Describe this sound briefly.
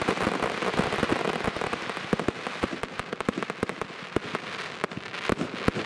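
Professional aerial fireworks bursting overhead.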